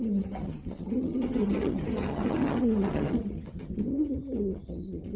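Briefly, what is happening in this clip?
Racing pigeons cooing, a steady run of low coos that rise and fall one after another.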